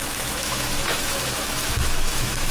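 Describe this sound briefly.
Oysters and vegetables sizzling steadily in a frying pan over a gas burner.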